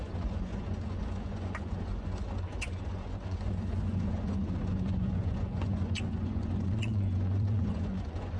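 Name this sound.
car engine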